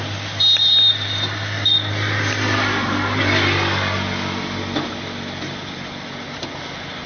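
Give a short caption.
Chicken masala sizzling in a black iron wok while a long-handled metal ladle stirs and scrapes it, knocking against the pan again and again.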